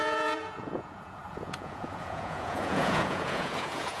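Diesel locomotive horn, a chord of several tones, cutting off about half a second in. It gives way to the rumble and rushing clatter of an ALCo WDM3D diesel locomotive and its coaches passing close, loudest about three seconds in.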